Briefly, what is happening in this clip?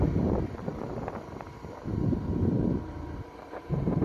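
Yamaha YBR 125 G motorcycle's single-cylinder engine running at riding speed on a dirt track, with wind noise on the microphone swelling into several loud gusts.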